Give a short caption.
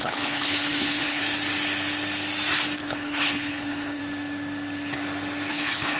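Henry vacuum cleaner running with a steady hum while small Lego bricks are sucked up through its metal wand, rattling and clattering through the pipe with a whistling rush of air. The rattling comes in spells, with a few quieter stretches where only the motor and airflow are heard.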